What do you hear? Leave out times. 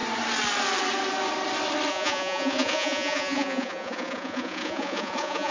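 Endurance race cars passing at speed one after another, loud each time a car goes by. Each engine note falls in pitch as the car passes, with steps of gear changes between passes.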